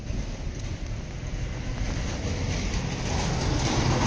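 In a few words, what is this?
vehicle engine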